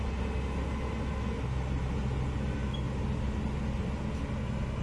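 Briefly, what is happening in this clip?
Diesel engine of a JCB 215 LC tracked excavator running steadily under load as the machine travels and works its boom.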